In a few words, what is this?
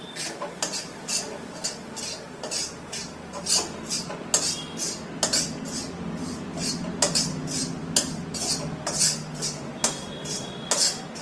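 spatula scraping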